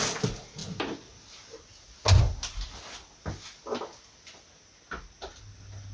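Wooden trays and the wooden frame of a homemade drying cabinet being handled: a series of knocks and clicks, with one loud knock a couple of seconds in. A low steady hum starts near the end.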